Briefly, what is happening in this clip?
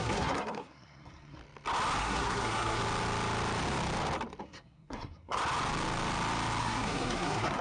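An electric starter spinning a model airplane's engine, very loud and close, in three cranking bursts.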